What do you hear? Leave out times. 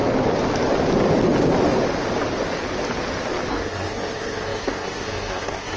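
Steady rain falling in a thunderstorm.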